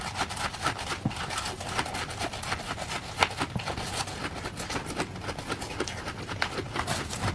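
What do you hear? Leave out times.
Fluffy freezer frost crunching and squeaking as it is bitten and chewed, a steady run of small crackles, with gloved hands squeezing and scooping the frost.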